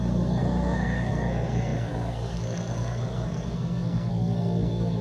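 Steady low engine drone from an unseen motor, slowly growing louder.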